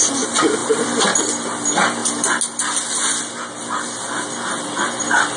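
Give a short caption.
Two dogs playing in the spray of a garden hose, making short, irregular excited noises as they lunge and snap at the water, over the steady hiss of the hose.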